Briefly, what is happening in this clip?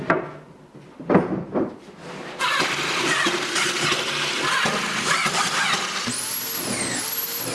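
Cordless drill/driver driving a row of screws through plywood.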